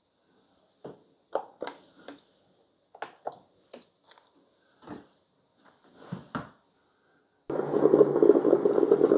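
Ninja drip coffee makers being started: button presses with scattered clicks and three short high beeps. About seven and a half seconds in, the brewers start brewing with a loud, steady running noise.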